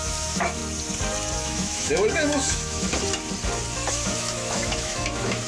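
Sliced onion frying in hot oil in a pot, sizzling steadily while a wooden spoon stirs it, with a few knocks of the spoon against the pan.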